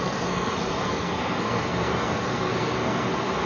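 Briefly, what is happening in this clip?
Glass-processing machinery running with a loud, steady mechanical hum.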